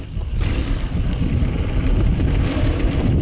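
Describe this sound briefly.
Wind buffeting an action camera's microphone as a mountain bike rolls fast down a dirt singletrack, with tyre noise on dirt and occasional knocks from the bike over bumps.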